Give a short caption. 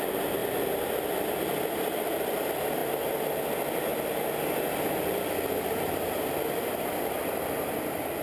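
Steady hum of a stationary train idling at the platform.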